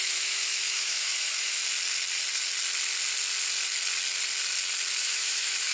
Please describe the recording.
Sound effects > Objects / House appliances
MOTRElec-Samsung Galaxy Smartphone Electric Toothbrush, Turn On, Run, Off Nicholas Judy TDC
An electric toothbrush turning on, running and turning off.
turn-off, turn-on, run, Phone-recording, electric-toothbrush